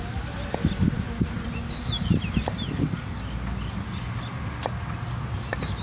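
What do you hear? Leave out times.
Large kitchen knife chopping water lily stems on a round wooden chopping board: sharp, irregular knocks of the blade striking the wood, about eight in all, with longer gaps between some of them.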